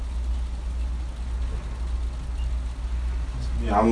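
Steady low background hum, with no other clear sound until a man's chanted Quran recitation begins right at the end.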